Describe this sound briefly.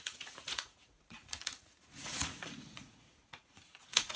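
Rummaging by hand through a bedside drawer, with paper rustling and crinkling in irregular bursts and a few sharp clicks.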